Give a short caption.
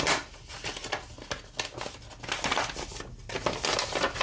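Sheets of paper rustling and crinkling as they are handled, in irregular short bursts.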